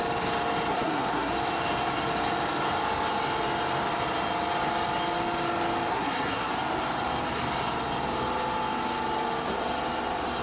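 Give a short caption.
Plastic recycling extruder (plastic gitti machine) running steadily, pushing out molten plastic; its drive gives a steady hum of several tones over a noisy rumble.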